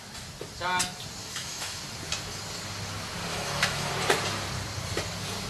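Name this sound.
clicks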